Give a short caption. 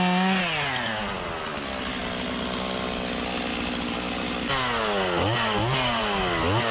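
Two-stroke chainsaw carving into a redwood log.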